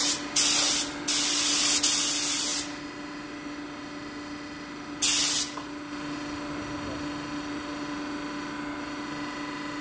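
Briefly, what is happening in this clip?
Compressed air hissing from a DeVilbiss GTi Pro spray gun as 2-pack blue paint is sprayed, in long trigger pulls broken by short pauses.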